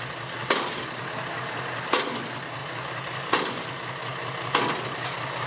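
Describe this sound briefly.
Six-wheel dump truck's diesel engine running.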